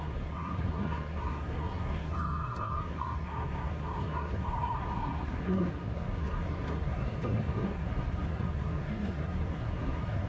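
Diesel engine of a John Deere 644C wheel loader running steadily as its forks lift a stripped car off a trailer.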